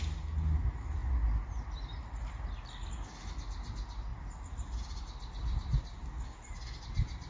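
Songbirds singing in the background, a few chirps and then several phrases of rapid high trills, over a low outdoor rumble with a few soft bumps.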